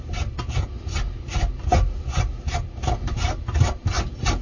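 Plastic mounting nut of a kitchen faucet being turned off its threaded shank by hand: a string of short, irregular scraping clicks from the threads and the hand rubbing on them.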